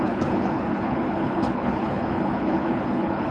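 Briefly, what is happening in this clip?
Steady cabin noise of a Boeing 757 airliner in cruise flight: engine and airflow noise inside the passenger cabin.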